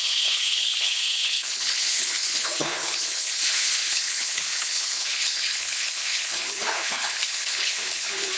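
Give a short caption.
Bata fish curry sizzling in a pan on the fire: a steady hiss with scattered small clicks.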